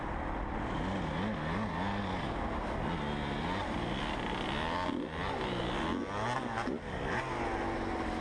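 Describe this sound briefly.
Dirt bike engine revving hard off-road, its pitch rising and falling again and again as the throttle is opened and closed, heard close up from the bike.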